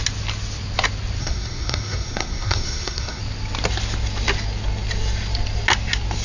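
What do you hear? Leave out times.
Bamboo slats and a bamboo stool frame knocking and clicking against each other as the seat is fitted by hand: a few sharp knocks.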